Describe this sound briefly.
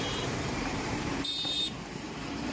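Loud roadside traffic noise from a jammed highway, with vehicle horns honking again and again.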